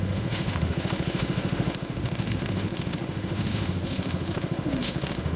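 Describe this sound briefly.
A small engine running steadily, with light crackling and rustling of a cast net and plants being handled close by.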